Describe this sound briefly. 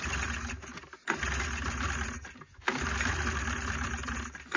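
1987 Arctic Cat Cougar 500 snowmobile's Suzuki two-stroke engine being started.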